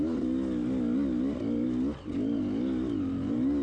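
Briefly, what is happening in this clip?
Enduro motorcycle engine revving up and down as it is ridden off-road, the throttle opened and closed again and again.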